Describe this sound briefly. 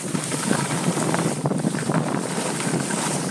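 Wind rushing over the microphone during a fast ski descent, mixed with the hiss and scrape of skis on snow.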